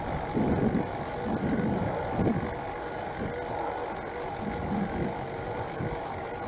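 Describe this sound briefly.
Wind buffeting the microphone of a bicycle-mounted camera while riding.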